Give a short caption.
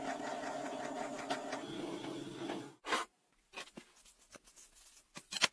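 A sharp knock.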